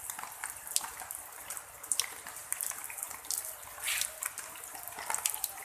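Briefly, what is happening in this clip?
Rain falling, with many separate drops tapping on broad leaves and wet gravel over a steady hiss.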